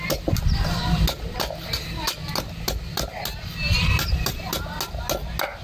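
Rapid chopping of a heavy cleaver cutting the husk off a coconut held on a wooden chopping block, sharp strikes coming about three times a second.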